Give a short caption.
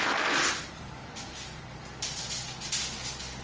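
Steel chain links clinking and rattling against each other as the chain is worked with a bolt cutter and handled.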